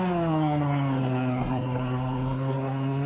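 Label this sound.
engine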